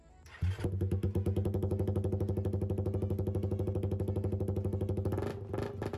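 Suzuki Raider 150's single-cylinder four-stroke engine starts about half a second in and idles with a rapid, even exhaust pulse. Near the end it wavers briefly, then carries on a little quieter.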